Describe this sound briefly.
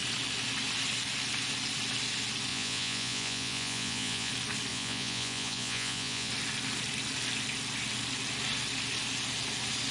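Steelhead trout fillets frying in hot oil in a skillet, flesh side down.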